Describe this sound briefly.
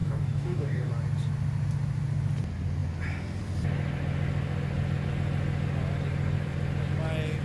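Semi-truck diesel engine idling close by.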